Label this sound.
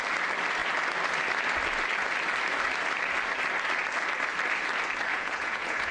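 applause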